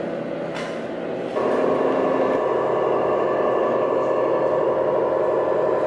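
Radio-controlled scale model trucks running with a steady engine sound. About one and a half seconds in it changes and gets louder with the orange Tamiya Globe Liner tractor and tanker trailer.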